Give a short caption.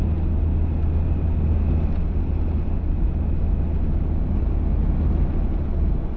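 1991 Toyota Land Cruiser Prado LJ78's 2L-T turbo diesel four-cylinder and road noise heard from inside the cab while cruising: a steady low drone with a very slight turbo whine.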